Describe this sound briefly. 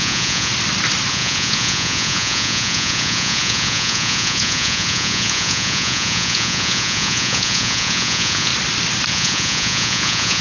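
Steady rain falling, with scattered sharper drop hits standing out from the hiss.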